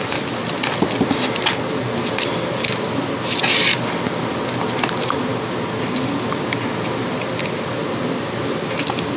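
Plastic fork poking and scraping through fried rice and chicken wings in a takeout container: scattered faint clicks, a short rustle about three and a half seconds in, and another cluster of clicks near the end, over quiet room tone.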